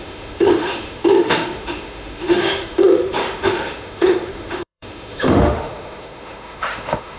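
Metal spoon scraping and clinking against a ceramic plate while spreading a thick yogurt sauce, in a string of short strokes, with a louder knock about five and a half seconds in.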